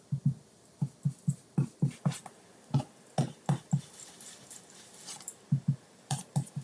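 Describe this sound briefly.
Blending brush dabbing ink onto kraft cardstock pieces.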